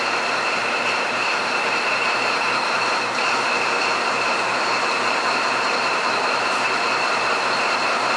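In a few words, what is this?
diesel locomotive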